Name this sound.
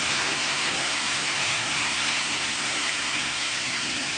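model train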